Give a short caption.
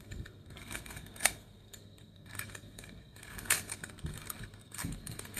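A plastic Rubik's cube being turned by hand: quick runs of clicks as its layers are twisted, with short pauses between runs.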